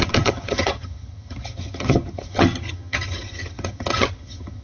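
Plastic rear centre console box of a Mercedes W124 being handled in its clip-in brackets: a run of small clicks and rattles in the first second, then two sharper knocks about half a second apart a little past the middle.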